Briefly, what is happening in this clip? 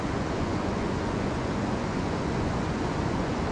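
Steady rushing noise with no change in level.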